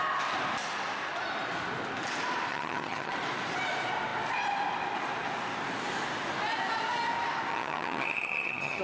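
Voices shouting over the noisy din of an ice hockey game in a rink, then a referee's whistle blown once and held for about a second near the end, stopping play.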